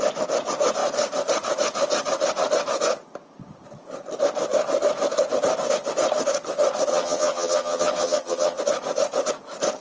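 Carrot being grated by hand on a flat grater over a plastic box: quick, even rasping strokes, several a second. They stop for about a second some three seconds in, then resume, ending in a few slower, scattered strokes.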